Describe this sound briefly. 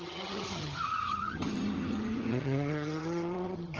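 Rally cars at speed on a tarmac stage, engines revving hard and falling away again and again as they shift gear, brake and power out of corners, with tyre noise on loose grit. Several passes follow one another with abrupt changes between them.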